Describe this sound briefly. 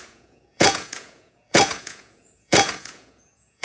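Karma SLS .22 PCP air rifle firing in semi-automatic mode.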